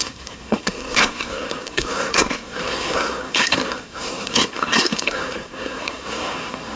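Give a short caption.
Ice chisel chipping open a fishing hole that has frozen over.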